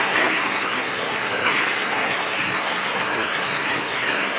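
Muddy floodwater rushing steadily over stones and debris down a landslide-scoured path: a continuous, even rush.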